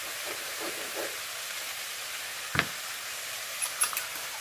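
Beaten egg and fried rice sizzling faintly in a nonstick wok, with a single knock almost three seconds in and a few light clicks shortly after as the rest of the egg is scraped from a bowl with a spoon.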